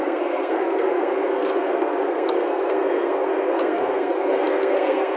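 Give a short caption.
Light metallic clinks of bolts and a small hand tool as a mountain bike's stem bolts are worked on, scattered irregularly over a steady hum.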